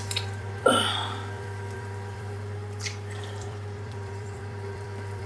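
Wet clay squelching and slapping under the potter's hands on a spinning potter's wheel, with a loud wet slap about half a second in, over the steady hum of the wheel's motor.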